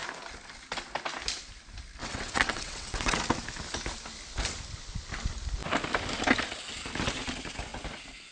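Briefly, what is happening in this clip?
Downhill mountain bike running over a rocky dirt trail: a constant clatter of tyres on rock and roots, with frequent sharp knocks and rattles from the bike over the bumps, and wind rushing on the microphone.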